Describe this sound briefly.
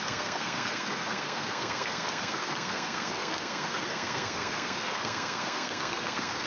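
Small, shallow stream running over a little cascade: a steady, even rush of water with no breaks, brightest in the upper range.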